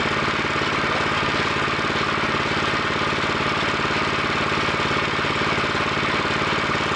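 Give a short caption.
Small horizontal-shaft gasoline engine on a home-built kinetic log splitter, running steadily with a rapid, even firing beat.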